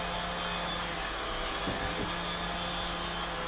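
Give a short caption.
Steady mechanical drone with a low hum and high whines held at fixed pitches, the kind of noise a running motor or power tool makes.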